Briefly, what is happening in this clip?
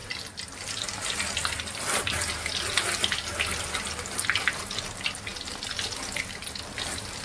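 Bread rolls deep-frying in hot oil, a steady sizzle with many irregular small crackles and pops.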